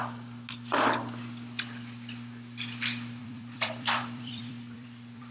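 A steady low electrical hum with scattered short clicks and knocks. The two loudest knocks come right at the start and about a second in, with fainter ones over the next few seconds.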